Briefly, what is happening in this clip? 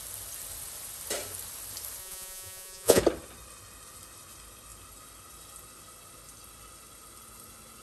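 Diced potatoes sizzling in hot oil in an aluminium kadai.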